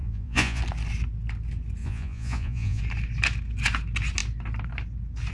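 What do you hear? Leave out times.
Clear plastic bags of LEGO bricks and paper inserts crinkling and rustling as they are handled, in scattered handfuls of crackles.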